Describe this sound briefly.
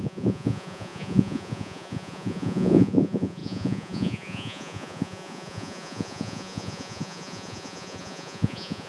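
Soft, irregular rustling and handling noises come and go. Birds trill and chirp a few times in the background.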